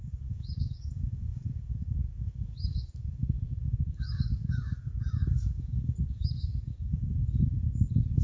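A crow cawing three times in quick succession about halfway through, over a small bird's short high chirp repeating every second or two. A steady low rumble lies underneath.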